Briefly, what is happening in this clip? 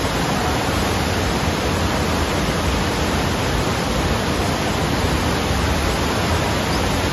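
Indoor surf simulator's sheet wave: a thin layer of pumped water rushing steadily up and over the ramp, a constant rush of water noise.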